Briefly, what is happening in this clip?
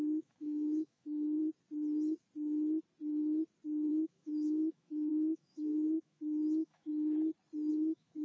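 Barred buttonquail calling.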